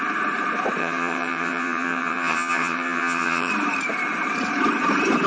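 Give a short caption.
BMW R 1200 GS motorcycle's boxer-twin engine running as the bike is ridden, its note rising and falling a little.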